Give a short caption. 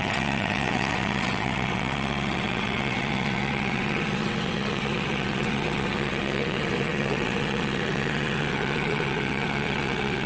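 A 36 hp John Deere mini tractor's diesel engine running steadily under load, driving a 7-foot Maschio rotavator that churns through dry soil.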